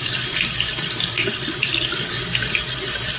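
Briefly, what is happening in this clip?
Bathroom sink faucet running steadily into the basin.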